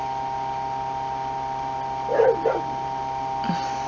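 A dog barks twice in quick succession a little after halfway, over a steady electrical hum.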